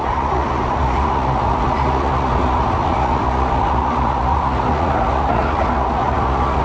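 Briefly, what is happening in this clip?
London Underground Victoria Line train running through the tunnel, heard from inside the carriage: a loud, steady roar of wheels on rail with a constant whine running through it.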